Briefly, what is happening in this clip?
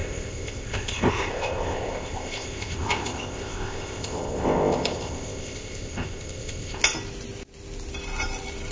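A spatula scrapes along a hot griddle under a frying pancake, with a faint sizzle, as the pancake is loosened and lifted off.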